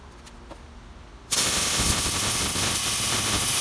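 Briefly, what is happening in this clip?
Wire-feed welder arc burning on a steel bed mount, turned up hot: a loud, steady crackling sizzle with spatter kicking off.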